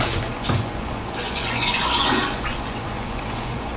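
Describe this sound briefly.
A few small clicks and knocks.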